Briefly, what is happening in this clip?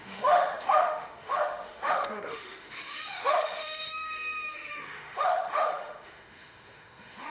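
A dog barking repeatedly in short calls.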